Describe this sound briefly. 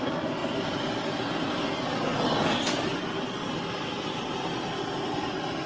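Blowtorch flame burning with a steady rushing noise as it is played over wire-mesh rabbit cages to singe off shed fur.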